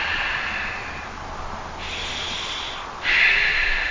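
A person breathing slowly and deeply while holding a yoga stretch: three audible breaths, a long one at the start, another around the middle and a third near the end.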